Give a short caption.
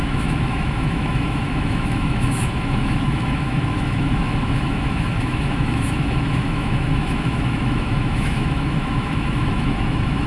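Steady low rumble of a car heard from inside its cabin, unchanging throughout.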